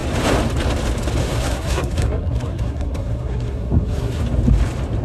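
Tornado winds buffeting a truck, heard from inside the cab as a steady fluttering low rumble, with two dull thumps about three and a half and four and a half seconds in.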